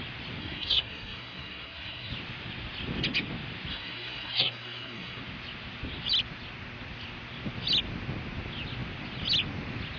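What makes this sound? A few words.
osprey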